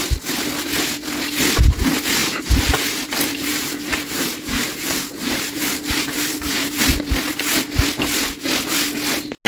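A T-bar floor-finish applicator pad rubbing over a hardwood floor in quick, evenly repeated strokes as it spreads polyurethane, with a faint steady hum underneath. There are low thumps about one and a half and two and a half seconds in.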